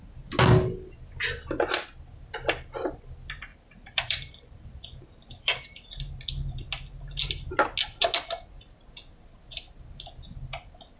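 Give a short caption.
Scattered small clicks and knocks of hands working on a small petrol generator's ignition wiring and connectors.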